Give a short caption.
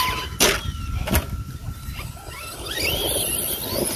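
Brushless electric motor of an ARRMA Outcast 4S RC stunt truck whining and rising in pitch as it accelerates.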